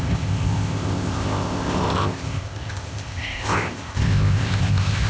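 Hot rod coupe's engine running at low revs as it pulls away, with a short rev rising in pitch about three and a half seconds in. Engine noise grows markedly louder from about four seconds in.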